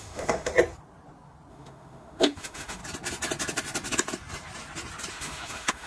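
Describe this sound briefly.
Toilet brush bristles scrubbing a ceramic toilet bowl in quick, irregular strokes.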